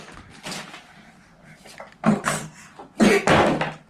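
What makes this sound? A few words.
cough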